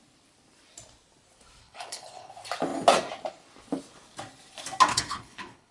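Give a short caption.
Metal handling noise as a Dell power supply unit is set into a Dell Optiplex 7070 small-form-factor steel chassis: irregular clicks, clinks and scraping of the sheet-metal casings.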